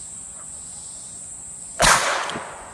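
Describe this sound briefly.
Ruger single-action revolver firing .22 Short rounds.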